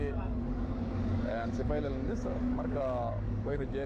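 A man speaking Somali close to the microphone, over the steady low hum and rumble of a motor vehicle engine running nearby.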